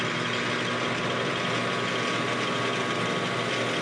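Metal lathe running steadily at about 600 RPM, its motor and gear train giving an even mechanical hum with a few held tones, while it takes a light cut on a stainless steel hot cap held on a mandrel.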